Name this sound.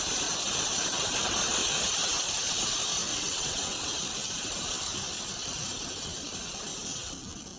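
burning matches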